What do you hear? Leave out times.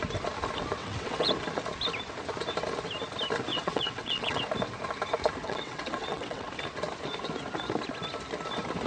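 Ducklings eating feed from a stainless steel bowl, their bills tapping fast on the metal.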